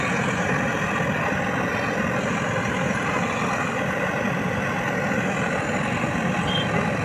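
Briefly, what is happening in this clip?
Twin-tip gas brazing torch burning steadily on the copper pipe joints of an air conditioner condenser coil: a continuous roar with steady tones running through it that shift in pitch a few times.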